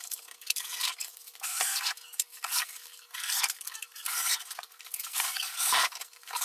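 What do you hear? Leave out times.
Corded drill driving screws through a plywood top into a wooden frame.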